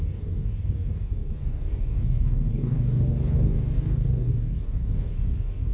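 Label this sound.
car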